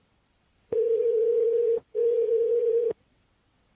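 Telephone ringing tone heard on the caller's end of an outgoing call, the sign that the line is ringing at the other end: a steady tone for about a second, a brief break, then about another second of the same tone.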